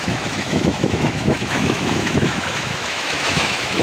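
Wind buffeting the microphone, with sea waves washing against shoreline rocks.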